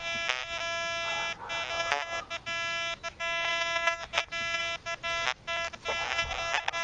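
Metal detector with a 6x10 double-D search coil sounding its target audio: a buzzy, mid-pitched tone that keeps breaking off and coming back as the coil sweeps. The choppy response goes with iron readings on the display, the trashy-sounding signal of iron junk in the ground.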